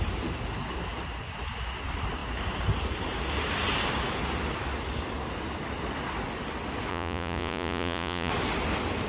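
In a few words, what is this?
sea waves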